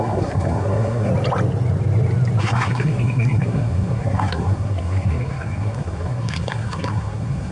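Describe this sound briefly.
Underwater-style water ambience.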